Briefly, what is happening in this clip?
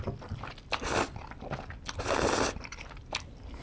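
Close-miked eating of jjapaguri, instant black-bean-sauce ramen with chunks of beef.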